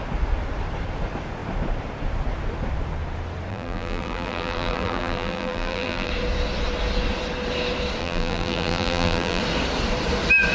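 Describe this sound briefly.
Container freight train rolling over a steel girder bridge, wheels clattering over the rail joints, fading as the last wagons pass.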